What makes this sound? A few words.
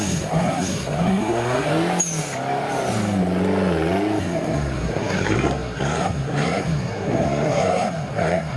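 car engine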